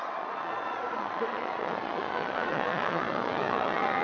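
Large crowd cheering and shouting, many voices blending into a steady din with nearby chatter.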